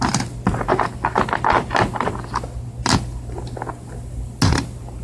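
Small stones clicking and knocking together as they are picked up and handled: a quick run of clicks over the first two seconds, then two single knocks later.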